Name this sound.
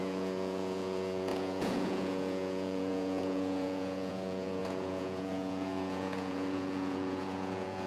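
fireworks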